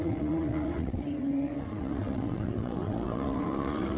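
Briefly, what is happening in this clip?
Drift cars' engines revving hard and falling back over and over as the cars slide sideways, with tyre squeal under them. The engine note swoops up and down the whole time.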